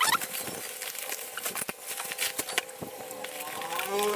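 Unpacking noise: a plastic mailer bag and a flattened cardboard box being handled, a string of small irregular crinkles and clicks.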